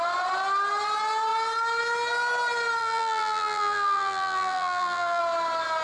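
Baseball stadium siren sounding one long wail that rises for about two and a half seconds, then slowly falls in pitch.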